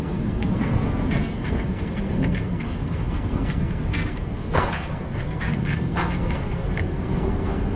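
Vintage 1930s wooden Lisbon tram running along its street rails, heard from inside the car: a steady rumble of wheels on track with frequent clicks and rattles, and a louder clank about four and a half seconds in.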